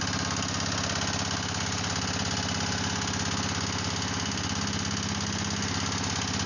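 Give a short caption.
Mini palm-oil screw press running while pressing palm fruit into crude palm oil, a loud continuous machine noise.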